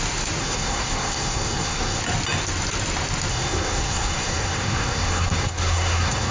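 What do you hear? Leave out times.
Egg omelette with spring onions frying in oil in a pan: a steady sizzle with occasional sharp pops.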